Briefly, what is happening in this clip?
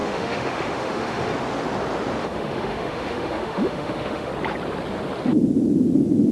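Rushing river water through rapids, a steady wash of noise.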